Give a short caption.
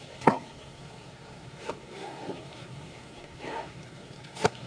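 Salty water sloshing and splashing as salt is stirred into it with a perforated metal skimmer in a large aluminium pot, mixing the salt for a salt crust.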